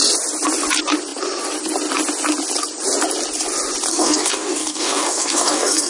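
Irregular rustling and crackling of dry leaf litter and dirt, with scattered small clicks and one sharp click about a second in.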